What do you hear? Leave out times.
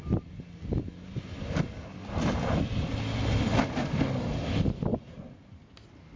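Toyota Land Cruiser Prado SUV's engine running at low speed on a rutted dirt track.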